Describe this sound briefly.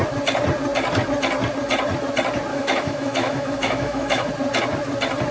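Domestic sewing machine running steadily through the quilted coaster's layers, with an even patter of needle strokes over a low hum.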